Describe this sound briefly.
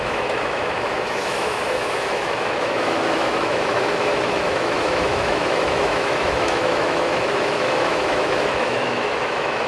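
Truck-mounted hydraulic loader crane at work lifting a load.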